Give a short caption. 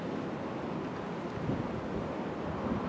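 Blizzard wind blowing steadily with swelling gusts, a few of which buffet the microphone with short low thumps.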